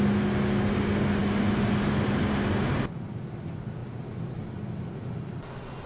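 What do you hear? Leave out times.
A large diesel farm tractor engine runs loud and steady with a constant low hum as the tractor is driven out of a machine shed.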